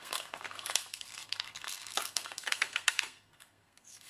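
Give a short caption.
Clear plastic packaging crinkling and rustling as it is handled and pulled apart.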